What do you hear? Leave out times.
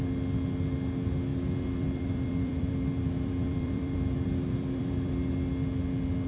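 Cabin noise inside an Embraer 190 climbing after takeoff: the steady drone of its General Electric CF34-10E turbofan engines over a low rumble.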